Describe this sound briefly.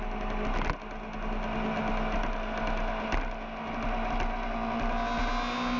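A racing engine held at high revs on a track. Its note stays steady and high, drifting slowly up and down in pitch, with a low rumble underneath and a few sharp clicks.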